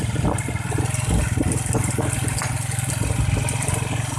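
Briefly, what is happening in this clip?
Small motorcycle riding along a rough dirt track: a steady engine drone with frequent rattles and knocks as the bike goes over bumps.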